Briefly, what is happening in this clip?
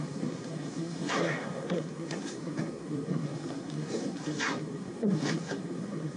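Steel plastering trowel knocking and scraping against a hawk and over fresh joint compound on plasterboard: scattered clicks and short scrapes, four of them sharper knocks, over a steady low hum.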